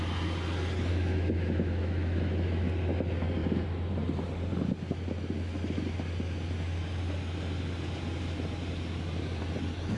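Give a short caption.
Engine of a loaded log truck running hard under load as it crawls up a muddy slope, a steady deep drone.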